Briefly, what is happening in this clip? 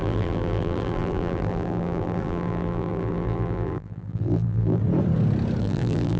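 Small motorcycle engine running under way at speed, mostly at a steady pitch.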